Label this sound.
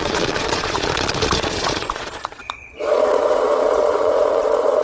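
mechanical hum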